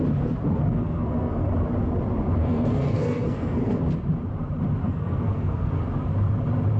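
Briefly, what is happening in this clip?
ČD class 471 electric multiple unit running along the track.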